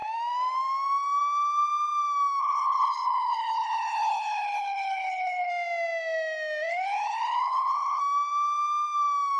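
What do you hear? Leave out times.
Police car siren wailing.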